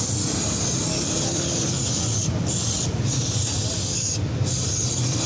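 Aerosol cleaner spraying through a thin extension straw into a removed throttle body to wash it, a steady hiss cut by three brief pauses around the middle. A steady low hum runs underneath.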